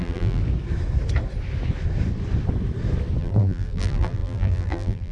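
Wind buffeting the microphone over the rumble of mountain-bike tyres rolling fast on a packed dirt trail, with a few sharp clicks from the bike.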